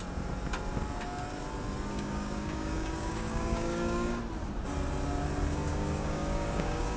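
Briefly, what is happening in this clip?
Race car engine heard from inside the cabin, accelerating hard under full throttle. Its pitch climbs through the gears.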